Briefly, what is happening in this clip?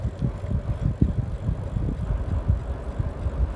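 Wind buffeting the microphone in uneven low gusts, over the rumble of wheels rolling on asphalt, while riding along a paved road.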